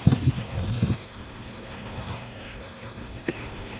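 Steady high-pitched insect chorus, a continuous shrill drone with a faint pulsing. A few low thumps on the microphone in the first second.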